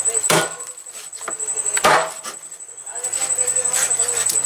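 A large kitchen knife chopping through grilled chicken and hitting a bamboo cutting board: two sharp chops about a second and a half apart.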